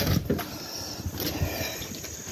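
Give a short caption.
Irregular knocks and rustling: footsteps and handling noise from a handheld phone as someone walks through a house and pushes a window curtain aside.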